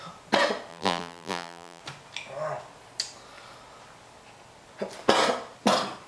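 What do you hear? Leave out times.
A man coughing in two fits.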